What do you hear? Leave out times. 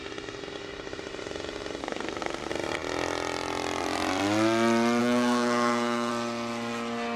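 Engine and propeller of a radio-controlled aerobatic model plane buzzing as it flies overhead.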